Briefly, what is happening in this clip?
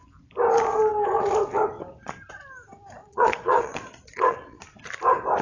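A dog vocalizing.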